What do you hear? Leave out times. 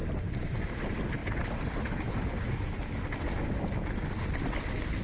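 Steady wind rush on the microphone while a mountain bike rides fast over a rough trail, with many small rattles and knocks from the bike over the ground.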